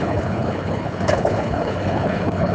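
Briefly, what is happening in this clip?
Long metal spatula stirring and scraping a large steel wok as rice vermicelli and Chinese kale are stir-fried.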